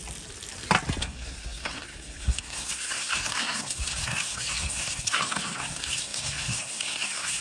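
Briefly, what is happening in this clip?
Water running from a garden hose into a bowl as greens and vegetables are rinsed by hand in the stream, the splashing louder in two spells, with a few knocks of bowls being handled.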